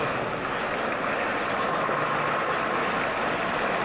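Scania 143 truck's V8 diesel engine running at low speed as the truck manoeuvres slowly, mixed with a steady rushing hiss.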